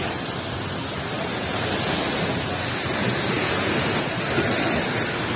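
Steady beach ambience: an even rush of gentle surf and breeze, with no distinct events.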